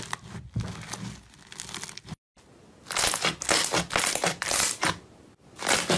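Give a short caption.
Slime being kneaded and squeezed by hand, starting with foam-bead slime (floam): a run of crackling and popping.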